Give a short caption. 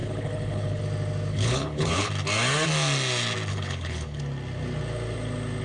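Honda B20 four-cylinder engine on a straight-piped exhaust with no muffler.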